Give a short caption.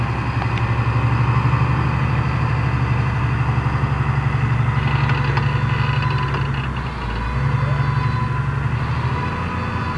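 Large farm tractors' diesel engines working under load while ploughing: a loud, steady low drone.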